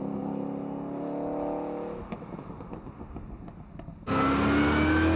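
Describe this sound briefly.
Twin-turbocharged and supercharged Ford Coyote V8 pulling under throttle, its pitch rising through the gears, with quick sequential-gearbox upshifts cutting in. The engine eases off briefly.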